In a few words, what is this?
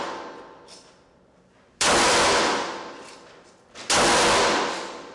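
pistol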